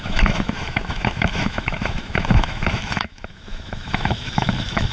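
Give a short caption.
Mountain bike riding fast down a rough gravel and dirt forest trail: constant tyre noise with frequent knocks and rattles as the bike hits stones and bumps.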